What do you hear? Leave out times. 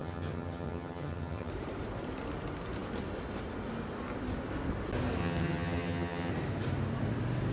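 City street traffic: vehicle engines running and passing, buses among them.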